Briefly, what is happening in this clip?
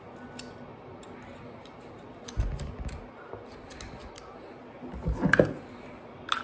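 Semi-automatic pistol being field-stripped and reassembled by hand: a long run of sharp metal clicks and clacks of the slide and parts, with heavier knocks of parts on a wooden tabletop coming in clusters.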